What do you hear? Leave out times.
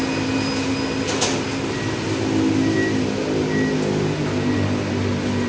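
Self-service card replacement machine running.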